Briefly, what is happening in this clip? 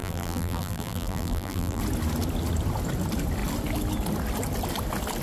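A small inflatable boat under way, pushed by a 12V electric outboard: a steady low rumble of wind on the microphone and water washing against the hull.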